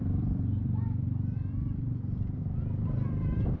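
A motor engine running steadily at a low pitch, with faint voices in the background.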